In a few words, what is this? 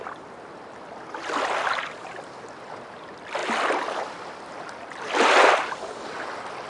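water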